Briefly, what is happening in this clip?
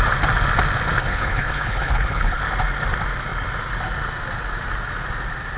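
Motorcycle engine running with road and wind noise, growing steadily quieter as the bike slows down.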